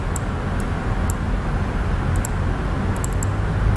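About a dozen light clicks of a computer mouse, scattered and some in quick runs, over a faint steady low hum.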